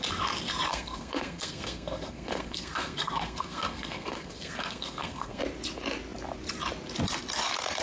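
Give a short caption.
Hard white ice being bitten and chewed: a steady run of crisp crunches and cracks, with several louder spells of heavy crunching.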